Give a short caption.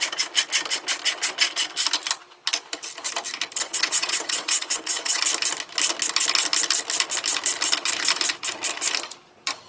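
Ratchet clicking rapidly in long runs, broken by a few short pauses, as the overdrive housing bolts of a 47RE/48RE automatic transmission are run down snug.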